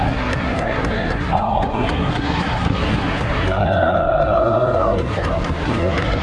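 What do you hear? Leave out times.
Wind rushing over the microphone of a wrist-mounted camera during a tandem parachute descent under an open canopy, a steady loud rush throughout. Short whooping voice calls break through it a few times.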